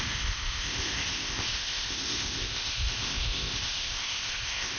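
Pieces of meat sizzling steadily in a frying pan.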